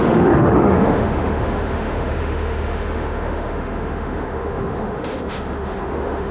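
Lava fountain jetting from a volcano's main vent: a steady low rumble that swells to a louder burst about half a second in.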